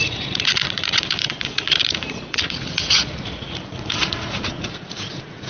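Dense crackling and rustling of dry grass and twigs, starting about half a second in and lasting about two seconds, with a few sharp clicks a moment later, over a steady low outdoor background.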